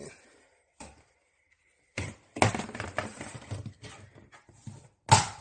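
A Rubbermaid plastic tub lid being handled and fitted onto the tub: a brief soft rustle, then a run of hard plastic knocks and rattles, the sharpest about two and a half seconds in and again near the end.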